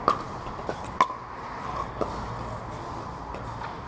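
Sharp pops of pickleball paddles striking hollow plastic pickleballs: two loud ones in the first second and a half and another near the end, with fainter pops in between, over a steady background hum.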